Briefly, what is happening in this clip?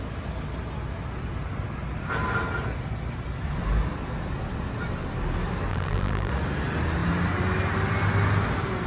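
City street traffic: cars, vans and trucks rumbling past a signalled intersection.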